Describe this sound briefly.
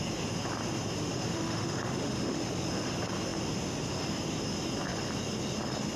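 Steady chorus of night insects singing in a continuous high, even drone, over a low steady hum.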